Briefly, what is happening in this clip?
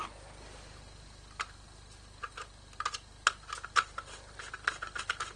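Handling noise of a Chevy HEI distributor and its parts on a workbench: scattered clicks and knocks of metal and plastic.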